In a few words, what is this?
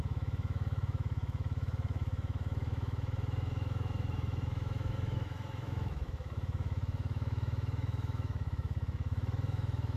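ATV engine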